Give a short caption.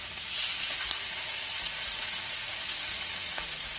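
Bacon and laverbread-oat patties sizzling in hot bacon fat in a frying pan.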